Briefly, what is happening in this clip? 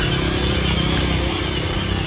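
Excavator running steadily with a low hum.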